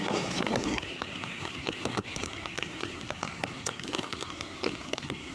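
Light rain: scattered drops tapping sharply and irregularly over a soft, steady hiss.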